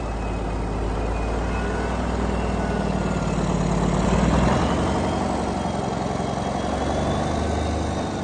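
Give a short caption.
1982 Cummins NTC855 turbocharged inline-six diesel engine running on a test stand. Its speed swells and falls back several times as the throttle is worked by hand, with a high whine that climbs and dips along with it.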